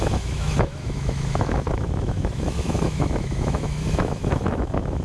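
KTM 890 Adventure's parallel-twin engine running while the motorcycle is ridden, with wind noise over the microphone. The engine note drops briefly about half a second in and shifts in pitch a few times as the throttle changes.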